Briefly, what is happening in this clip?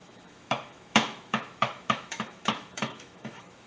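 A utensil tapping and scraping in a nonstick skillet as ground pork is stirred and broken up while it browns.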